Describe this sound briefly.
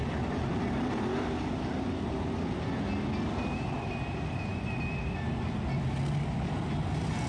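V8 engines of a pack of BriSCA F1 stock cars running around an oval, the engine note rising and falling as the cars accelerate and lift off.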